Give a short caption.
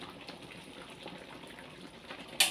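Metal spatula stirring and clacking against a large aluminium wok of simmering chicken in creamy sauce, with the sauce bubbling steadily. A few sharp clacks of metal on metal.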